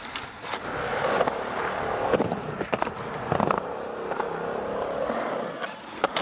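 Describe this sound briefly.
Skateboard wheels rolling over a concrete bowl.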